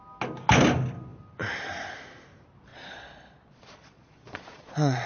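A door shut hard about half a second in, after a couple of light clicks, with a brief noisy tail after the impact. Near the end comes a short voice sound falling in pitch.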